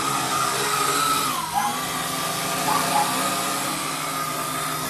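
Vivitar Skyview quadcopter drone's motors and propellers whining steadily as it hovers a few feet up. The pitch dips briefly and recovers about one and a half seconds in.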